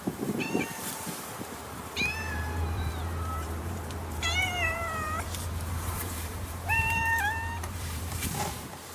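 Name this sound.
cat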